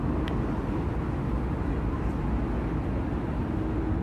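Steady road traffic noise: the low rumble and hiss of passing cars, with a brief high squeak about half a second in.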